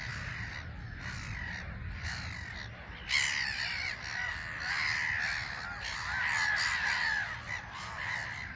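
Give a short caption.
A black-headed gull colony calling.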